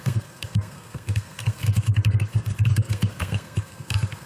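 Typing on a computer keyboard: a run of quick, uneven keystrokes that stops about three and a half seconds in.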